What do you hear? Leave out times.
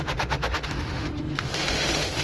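Stiff hand brush scrubbing a wet, foamy rug in fast, even back-and-forth strokes, with a couple of short pauses.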